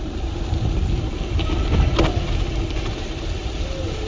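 Gravel bike rolling down a dirt trail: a steady rumble of tyres and wind on the action camera's microphone, with a few sharp clicks and one louder knock about two seconds in as the bike jolts over the ground.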